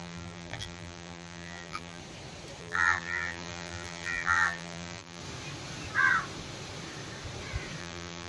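A crow cawing: a pair of short harsh caws about two and a half seconds in, another pair a second later, then a single caw.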